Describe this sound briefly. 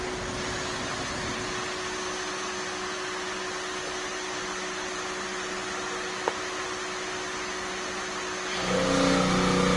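CNC bridge saw cutting a Botticino marble slab.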